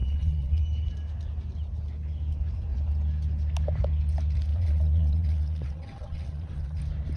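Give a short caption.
Horse's hooves beating on sand arena footing as it trots, faint and soft, over a steady low rumble.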